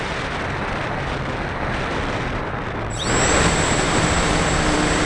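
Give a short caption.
Motor and propeller of a flying wing model aircraft heard from its onboard camera in flight, under heavy wind rush, the motor's pitch slowly rising and falling with throttle.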